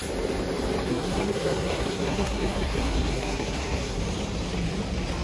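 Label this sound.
steam train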